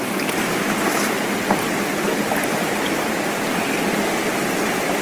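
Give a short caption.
Whitewater rapids rushing steadily through a rocky gorge.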